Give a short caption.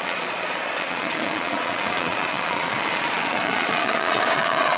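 OO gauge model train running past on the track, a steady rolling rumble of wheels and motor.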